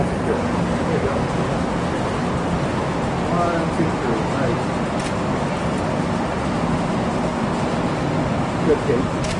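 Steady background noise that holds at an even level throughout, with faint speech in places and a short spoken word near the end.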